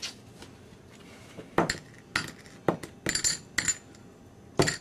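Poker chips clicking against one another as they are pushed into the pot: a run of sharp clicks, several coming close together a little past the middle.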